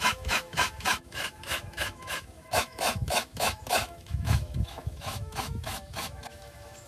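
Fresh coconut meat being grated from a half shell on a metal coconut scraper: repeated rasping strokes, about three a second, that stop near the end.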